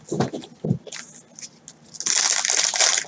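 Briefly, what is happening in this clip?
Trading-card pack wrappers crinkling as gloved hands handle them.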